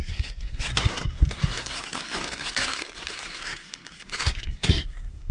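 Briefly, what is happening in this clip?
Clear plastic zip-top bag crinkling as it is handled, with low thumps mixed in.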